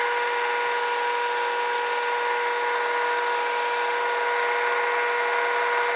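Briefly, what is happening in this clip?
Metal lathe running steadily, its motor and gearing giving a fixed tone with a hiss over it, while the cutting tool turns a bronze cap screw.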